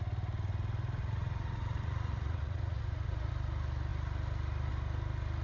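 Motorcycle engine running steadily at low speed while the bike is ridden, a loud, even putter of firing pulses.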